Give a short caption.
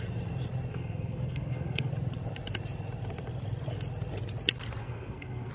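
A steady low hum, like a distant engine, with a few faint clicks and rustles.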